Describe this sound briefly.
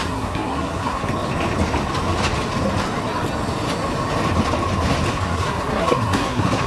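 Long multi-car Stadtbahn tram trains rolling past at low speed, wheels clacking over rail joints and points. A steady rumble runs throughout, with a faint steady whine on top.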